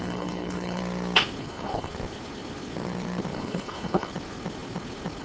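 A steady buzzing hum that cuts off with a sharp click about a second in. After it comes faint room noise with a few light taps.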